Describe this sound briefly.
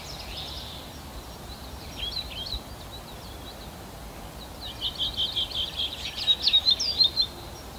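Small songbirds singing.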